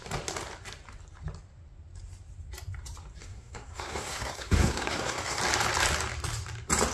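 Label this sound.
packaging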